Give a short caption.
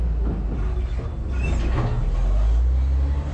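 Dump truck and end-dump trailer creeping along a gravel road while tailgate-spreading crushed stone.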